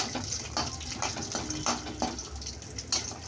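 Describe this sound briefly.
Peanuts frying in desi ghee in a metal kadai, sizzling steadily while a perforated metal spatula stirs and scrapes them around the pan with irregular clinks.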